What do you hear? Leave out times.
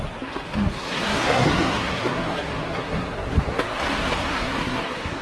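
Surf washing in, with gusty wind buffeting the microphone.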